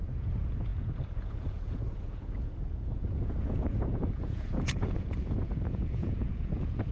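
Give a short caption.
Wind buffeting the microphone at sea, a loud, rough low rumble.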